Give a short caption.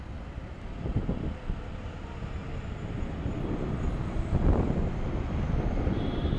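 Wind rushing over the microphone with road and traffic rumble while riding an electric scooter at speed, growing gradually louder.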